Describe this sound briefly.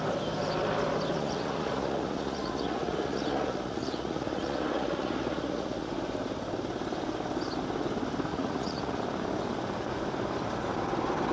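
Firefighting helicopter with an underslung water bucket flying over, its rotor and engine making a steady drone.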